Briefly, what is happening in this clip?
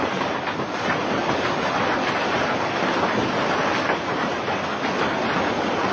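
Heavy rain pouring down and splashing on waterlogged ground: a loud, steady wash of countless drops pattering together.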